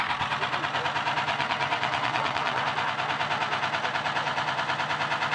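Front-loading washing machine running flat out while being wrecked: a loud, fast, even rattle of knocks over a steady motor hum. It is smoking and throwing sparks from its base.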